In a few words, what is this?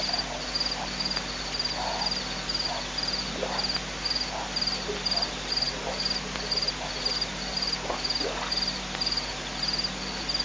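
cricket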